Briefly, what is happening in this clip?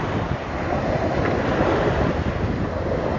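Wind-driven waves breaking and washing up a sandy river shore.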